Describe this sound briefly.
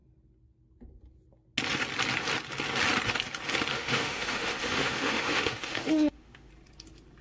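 Cereal shaken from a crinkling foil bag into a wooden bowl.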